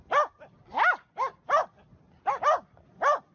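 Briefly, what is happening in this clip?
Corgis barking: about ten short, high barks at an uneven pace, each rising and falling in pitch.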